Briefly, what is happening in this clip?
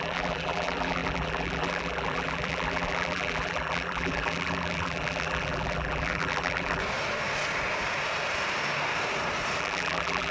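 Jet airliner engines running close by, a loud, steady rush of engine noise that holds level throughout.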